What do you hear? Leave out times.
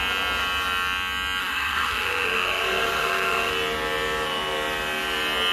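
Electric hair clippers buzzing steadily while shaving a head, the hum wavering a little in pitch.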